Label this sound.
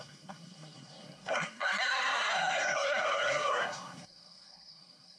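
rooster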